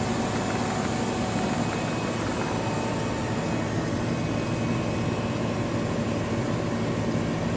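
Steady, unbroken engine drone with a constant low hum.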